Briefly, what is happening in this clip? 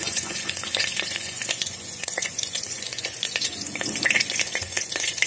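Green chilies with mustard and cumin seeds frying in hot oil in an electric kettle: a steady high sizzle dotted with many small crackling pops.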